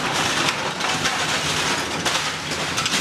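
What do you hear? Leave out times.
Komatsu excavator's bucket tearing apart a corrugated metal roof and its timber frame: a continuous, irregular crunching and cracking of sheet metal and wood.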